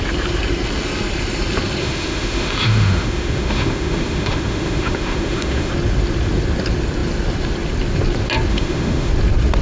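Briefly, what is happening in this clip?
Small brushwood fire crackling under a steel cooking pot.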